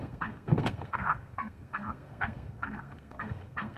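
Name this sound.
francolin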